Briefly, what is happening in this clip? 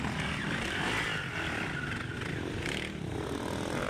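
Enduro dirt bike engines revving on the course, their pitch rising and falling as the riders open and close the throttle.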